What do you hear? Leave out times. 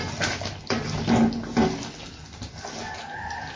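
A spoon knocks and scrapes in a kadai as a chicken curry is stirred.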